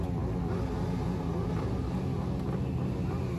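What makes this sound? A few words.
motorcycle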